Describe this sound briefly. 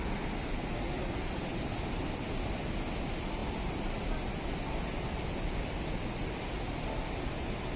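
Steady rushing of a fast mountain river.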